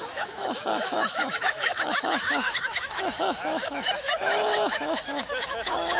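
A group of women laughing out loud in quick repeated 'ha-ha-ha' syllables, several voices overlapping. This is deliberate laughter-yoga laughter, made on purpose as an exercise.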